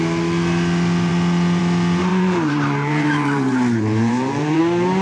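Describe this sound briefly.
Peugeot 106 hillclimb race car engine revved hard and repeatedly while stationary, the pitch sweeping up and down in quick blips.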